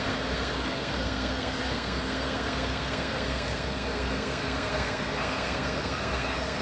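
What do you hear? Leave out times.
Diesel engines of a dump truck and an asphalt paver running steadily together while paving, the truck tipping asphalt into the paver's hopper: an even, unbroken drone with no distinct knocks or changes.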